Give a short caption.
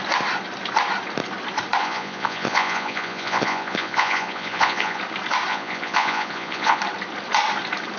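Kitchen knife chopping snake gourd on a plastic cutting board.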